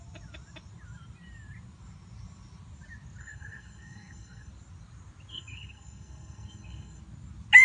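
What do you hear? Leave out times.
Junglefowl roosters crowing.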